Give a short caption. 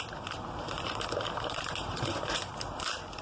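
Small snack pouch crinkling and tearing as it is pulled open by hand: faint, irregular crackles and rustles.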